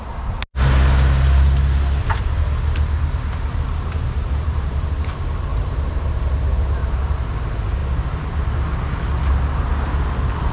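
Steady low rumble of a motor vehicle running, with road noise; it starts abruptly about a second in.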